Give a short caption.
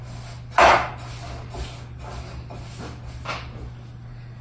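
Utensil knocking and scraping against a glass mixing bowl while margarine and sugar are creamed by hand: half a dozen short, sharp knocks at uneven intervals.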